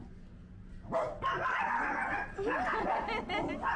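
Indian Spitz dogs barking and yapping repeatedly, starting about a second in.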